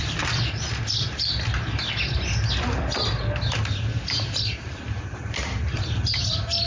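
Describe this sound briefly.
Small birds chirping in short repeated calls, with scattered sharp clicks and a steady low rumble underneath.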